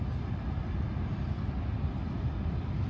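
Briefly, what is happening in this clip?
Freight train rolling across a steel truss railway bridge: a steady, continuous low rumble, mixed with wind on the microphone.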